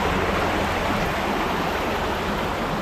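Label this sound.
stream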